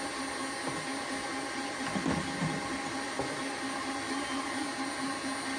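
KitchenAid Classic stand mixer running steadily, its motor humming as it churns dry bath-bomb powder in a steel bowl under a cheesecloth cover. A single knock sounds about two seconds in, with a small click a second later.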